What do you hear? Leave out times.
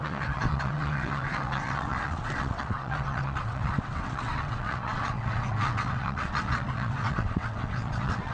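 A flock of white domestic ducks quacking continuously, many calls overlapping.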